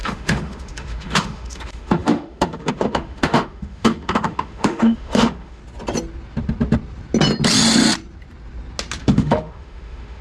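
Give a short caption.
Hands dismantling a microwave oven's wiring and parts inside its sheet-metal chassis: many short clicks, knocks and rattles as connectors and components are pulled loose.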